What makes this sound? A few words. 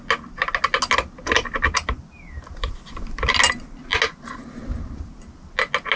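hand tools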